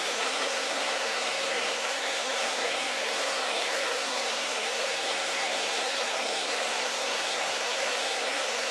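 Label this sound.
hair dryer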